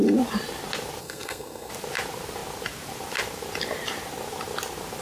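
A few faint, separate light clicks and taps, about five spread over several seconds, as the diamond painting canvas and craft tools are handled.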